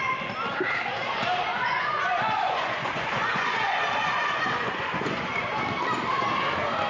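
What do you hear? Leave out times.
Basketball bouncing on a hardwood gym floor during a youth game, amid the chatter and shouts of players and spectators.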